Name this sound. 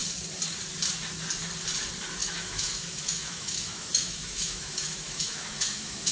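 spray paint can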